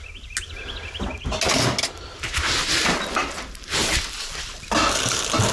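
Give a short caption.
Household items being handled and moved about by hand: irregular knocks, clatters and rustles.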